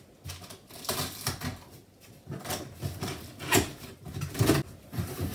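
Scissors cutting and tearing through the packing tape on top of a cardboard box, heard as irregular scraping and crackling with a few sharper strokes. Near the end the cardboard flaps are pulled open.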